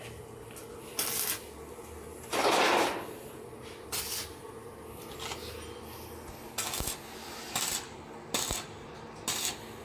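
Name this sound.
metal clinks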